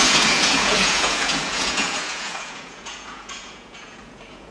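Many recruits at once scrambling onto metal-frame bunk beds with their rifles: a dense clatter of creaking, rattling bed frames, clinking rifles and bodies landing on mattresses. It is loudest in the first two seconds and dies away as they settle.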